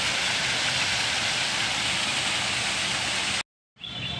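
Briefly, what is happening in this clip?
A park fountain's water jet splashing into its pool.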